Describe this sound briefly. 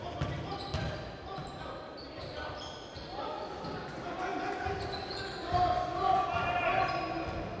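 A basketball being dribbled and bouncing on a hardwood gym floor during live play, a series of irregular thuds.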